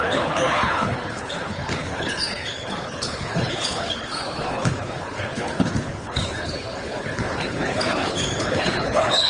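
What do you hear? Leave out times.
Basketball bouncing on a hardwood gym floor during play, with voices echoing around a large gym. Short high-pitched squeaks are scattered through, typical of sneakers on the court.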